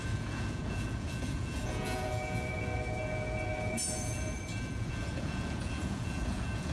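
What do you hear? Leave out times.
Double-stack intermodal container train rolling past, its cars making a steady heavy rumble with a thin high squeal running throughout and a couple of sharp clanks.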